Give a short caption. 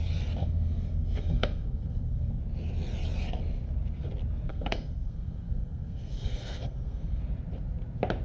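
Leather edge beveler (a Ron's Montana edger, size 3) shaving the edges of a leather strap.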